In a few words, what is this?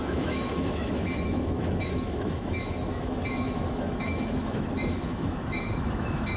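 diesel locomotive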